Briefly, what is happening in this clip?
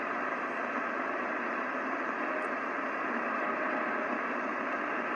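CB radio receiver hiss on channel 28 with the squelch open and no station coming through: steady band-limited static from the radio's speaker while the S-meter rests near zero.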